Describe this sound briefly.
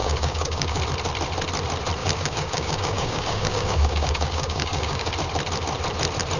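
Older mechanical (non-computerized) sewing machine running steadily while stitching fabric, with a fast, even ticking.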